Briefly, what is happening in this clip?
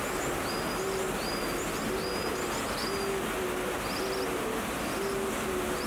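A bird hooting in the distance: short, low notes repeated in pairs, with faint high chirps of another small bird over them.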